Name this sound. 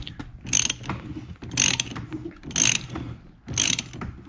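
ratchet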